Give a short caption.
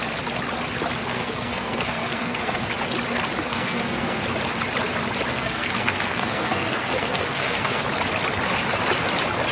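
Sea Ray bowrider moving in at idle speed, its engine giving a low hum under the splash and lapping of water along the hull. It grows slowly louder as the boat comes closer.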